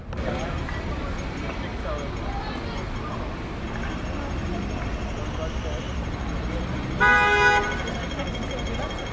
Sint-Jans-Molenbeek, Belgium - Crossing overlap
The soundscape of this "carrefour" is way more overwhelming than what its size would let imagine. Can be heard the different mode of transportation and their overlapping sounds, all of them in rythm, in pace with the beat of the crosswalk signal, itself orchestrating the all scenary.
Molenbeek-Saint-Jean, Belgium, 22 October 2016, 15:30